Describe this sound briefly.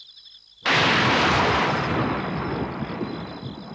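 A few short clacks as wooden window shutters are pushed open.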